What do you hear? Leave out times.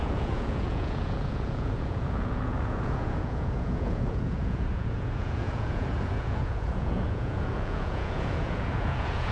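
Wind rumbling on the microphone of a moving vehicle, over steady road and traffic noise.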